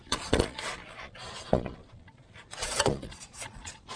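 Plywood and rigid foam insulation board being handled and shifted against each other: three scraping, rubbing bursts, followed by a few light knocks near the end.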